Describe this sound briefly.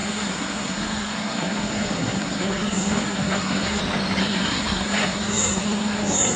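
Wheel loader's diesel engine running steadily under load as it pushes deep snow with a front V-plow.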